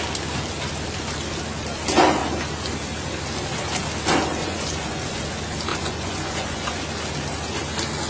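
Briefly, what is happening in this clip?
Steady rain-like hiss of water spraying and rushing along the side of a pole-and-line tuna boat. A low hum runs underneath.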